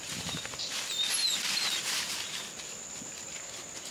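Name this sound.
footsteps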